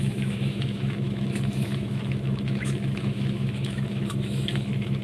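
An engine runs steadily with a low, even hum, with scattered faint ticks and light water patter.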